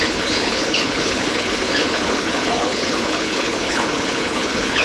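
Small birds giving faint, short chirps that fall in pitch, scattered through a steady outdoor background hum.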